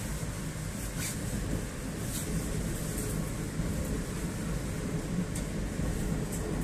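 Interior running noise of a Moskva 2.0 metro car travelling at speed: a steady low rumble of wheels on rail, with a few short clicks, the sharpest near the end.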